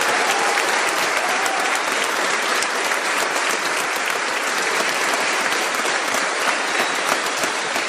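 A large audience applauding, with dense, steady clapping from many hands that begins to fade near the end.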